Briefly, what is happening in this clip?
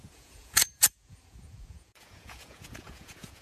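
A 9 mm semi-automatic pistol being handled: soft metallic clicks and rattles.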